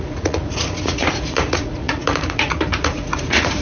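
Irregular run of small crisp clicks and crinkles, several a second, from a plastic snack pouch of chocolates being handled close to the microphone.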